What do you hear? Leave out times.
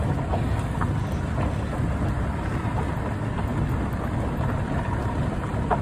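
Steady low rumble of riding in an open safari cart on a dirt track: wind buffeting the microphone mixed with tyre and body noise, with a few faint short squeaks.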